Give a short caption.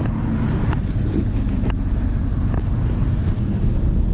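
Vehicle engine idling steadily, a low hum with a few light knocks over it.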